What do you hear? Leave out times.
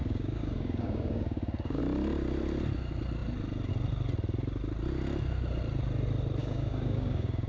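Off-road dirt bike engine running on a rough forest trail, its revs rising and falling as the rider works the throttle, with a steady rumble of wind and knocks on the helmet-mounted microphone.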